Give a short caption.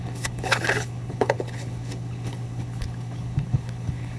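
Light rustles and clicks of a plastic toy figure being handled and lifted out of a cardboard box.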